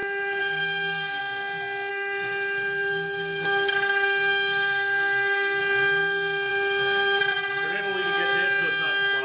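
A homemade CNC mill's spindle runs at full speed with a steady high whine and its overtones while the end mill cuts a metal dome under coolant. The cutting sound swells and fades about once a second as the tool circles the part, and it grows louder about three and a half seconds in. The spindle has almost three thousandths of an inch of runout, the source of the chatter and poor surface finish in these cuts.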